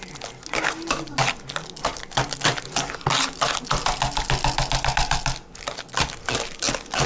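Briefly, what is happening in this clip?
Wire whisk beating mashed potatoes in a stainless steel bowl: quick clicks and taps of the wires striking the metal, mixed with the soft squish of the mash.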